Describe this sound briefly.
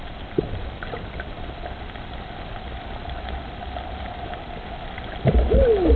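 Underwater ambience picked up by the camera: a steady hiss with scattered faint clicks and a low rumble.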